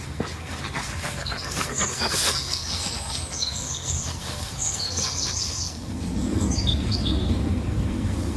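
A small songbird sings a run of quick, high, chirping notes through the middle of the clip, over faint rustling in long grass. A low rumble builds near the end.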